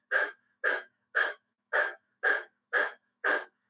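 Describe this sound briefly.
A woman panting hard through her wide-open mouth with her tongue stretched out, the 'dog breath' pranayama.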